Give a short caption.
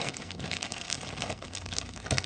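Clear plastic wrapping around a tablet box crinkling and crackling irregularly as hands grip and handle it.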